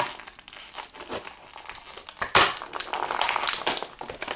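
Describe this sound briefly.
Clear plastic packaging of an action figure crinkling and crackling as it is handled and pulled apart to free the figure, with a few sharper snaps of the plastic.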